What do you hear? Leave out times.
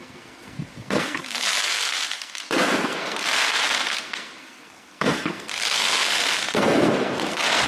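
Sunwing 1 Minute Absolute Pyro, a 20-shot 500-gram fireworks cake, firing shot after shot.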